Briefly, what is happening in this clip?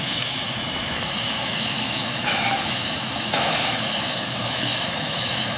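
Steam hissing steadily from steam locomotive 3642 as it stands on the turntable, with a few short knocks now and then.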